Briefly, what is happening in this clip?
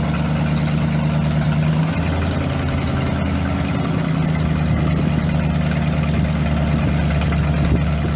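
Eight-cylinder gas engine of a 1979 Ford F800 truck idling steadily.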